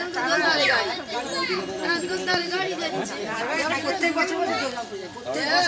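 Several people, children among them, chattering over one another.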